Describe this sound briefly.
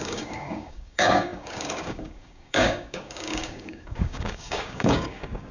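Irregular metal clanks and knocks from hand tools and the steel spare tire mount as it is unbolted and worked loose from a 1988 Ford Bronco's cargo area, some strikes ringing briefly.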